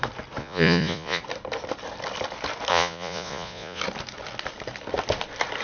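Flat cardboard kit boxes being slid, lifted and handled, with irregular rustling, scraping and crinkling of packaging and a few light knocks.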